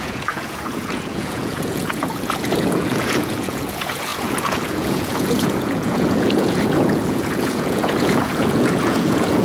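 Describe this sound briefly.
Wind buffeting the microphone over water rushing and lapping around a paddled canoe.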